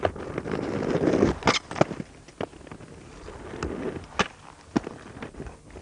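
Inline skate wheels rolling over brick paving with a rough rumble that swells about a second in and again near four seconds, broken by a few sharp clacks of skate impacts, the loudest about two seconds in.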